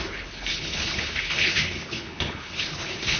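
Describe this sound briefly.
Bathtub tap running and splashing over a wet curly wig as it is squeezed and rinsed by hand; the splashing swells and falls unevenly.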